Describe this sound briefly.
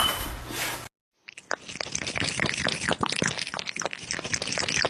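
Dog chewing hand-fed treats.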